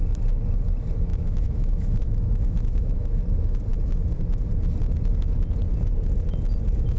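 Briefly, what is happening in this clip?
Steady road noise inside a moving car's cabin: low engine and tyre rumble on a snow-packed road, with a faint steady hum above it.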